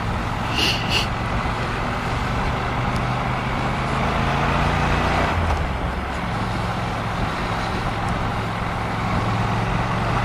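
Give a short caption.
Honda NC750X's parallel-twin engine running under way at town speed, heard from the bike with road and wind noise, the engine note stepping a few times.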